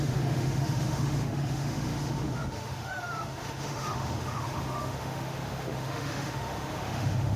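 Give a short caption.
ATV engine running steadily while riding a trail.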